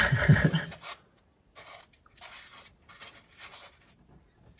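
Rubbing and scraping of a hand working among the hoses and plastic parts of a pickup's engine bay. The loudest scrape comes in the first second, followed by faint, scattered rustles.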